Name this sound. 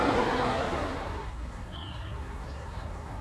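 steam train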